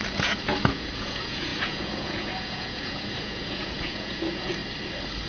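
A few light clicks and taps in the first second as a small die-cast toy jeep is handled on a table, then steady faint room hiss.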